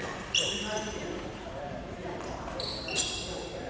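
Sports shoes squeaking on the court floor during badminton footwork, two sharp high-pitched squeaks, one about half a second in and one about three seconds in.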